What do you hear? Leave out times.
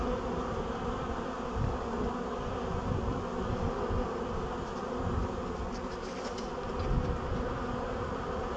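Steady buzzing of many honeybees flying in and out of a hive entrance: busy spring foraging traffic, with foragers returning loaded with pollen.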